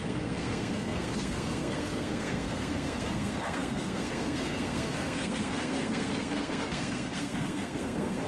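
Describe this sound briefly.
Loaded flatcars and tank cars of a long freight train rolling past, a steady rumble and clatter of steel wheels on the rails.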